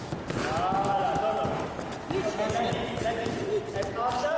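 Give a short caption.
Quick barefoot steps, stamps and thuds on tatami mats from karate footwork drills.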